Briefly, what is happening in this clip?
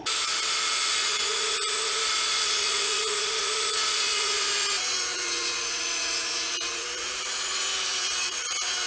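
A band saw runs steadily, cutting a thin Lexan polycarbonate sheet.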